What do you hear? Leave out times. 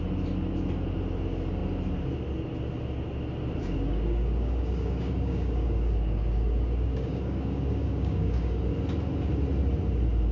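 NefAZ-5299 city bus heard from inside while it runs, its engine drone steady.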